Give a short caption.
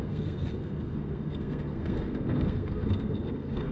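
Bus engine heard from inside the cabin, pulling away and climbing in pitch as it picks up speed.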